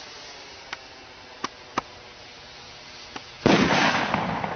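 Firework rocket shell bursting high up with one sudden loud bang about three and a half seconds in, followed by a fading crackle. Before it, a few small sharp cracks over a faint hiss.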